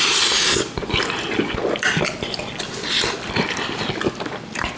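Close-miked wet chewing and biting of soft, cheesy tacos, with a loud burst of noise in the first second and a few sharp clicks later.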